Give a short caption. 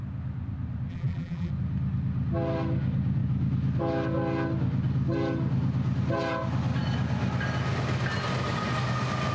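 BNSF freight train led by four GE diesel locomotives, an ES44DC in front.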